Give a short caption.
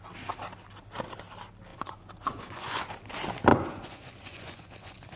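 Unboxing a folding knife.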